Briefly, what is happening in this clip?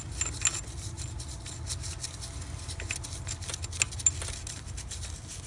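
Scattered small clicks and light metallic clinks of gloved hands working a high-pressure fuel pump and its electrical connector into place, over a steady low hum.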